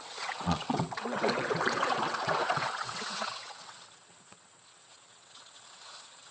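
Water splashing and sloshing at a small boat for about three seconds, then dying down.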